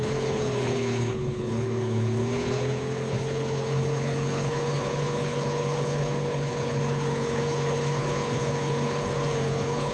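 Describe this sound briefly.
Detroit Diesel 3-53 three-cylinder two-stroke diesel of a Clark 664B skidder running steadily while the machine drives, heard from beside its exhaust muffler.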